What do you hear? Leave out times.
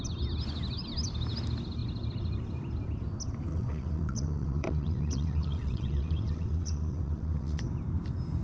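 Wild birds singing and calling.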